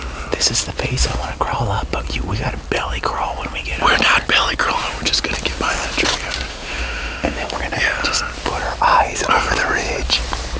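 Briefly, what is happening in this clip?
Men whispering to each other in low, hushed voices.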